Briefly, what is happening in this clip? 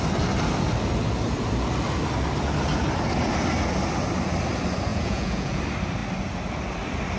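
Road traffic noise from passing vehicles, a steady rumbling hiss.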